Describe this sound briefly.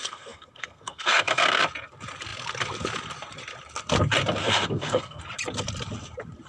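Crinkling and rustling of a thin plastic raincoat being pulled on and handled close up, in irregular bursts.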